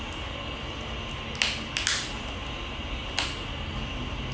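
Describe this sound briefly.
A Pomeranian puppy chewing a rabbit-ear dog treat.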